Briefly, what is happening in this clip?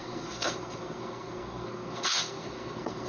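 Steel spreader scraping body filler across a fender panel in short strokes.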